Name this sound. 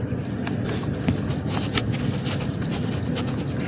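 kitten claws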